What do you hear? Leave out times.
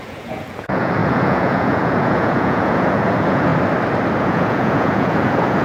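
Heavy rain, a steady rushing hiss with no distinct drops.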